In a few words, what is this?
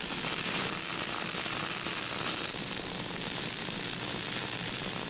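static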